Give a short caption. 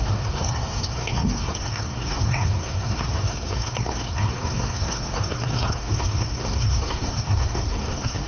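Rounds of pişi dough frying in hot oil in a frying pan.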